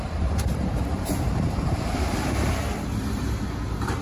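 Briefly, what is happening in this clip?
A heavy vehicle's engine running, a steady low rumble.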